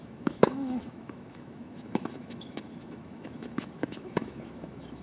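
Tennis rally on a hard court: sharp pops of the ball struck by rackets and bouncing on the court, the loudest hit about half a second in, with players' footsteps.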